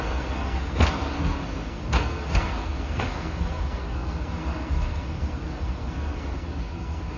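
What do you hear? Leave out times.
Steady low road and engine rumble of a car driving in freeway traffic, heard inside the cabin.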